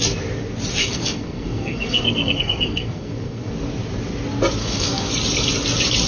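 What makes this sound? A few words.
water tap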